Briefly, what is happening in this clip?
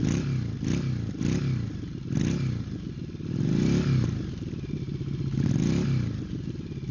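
Yamaha Virago V-twin motorcycle with a fishtail muffler and flex pipe firing up and idling.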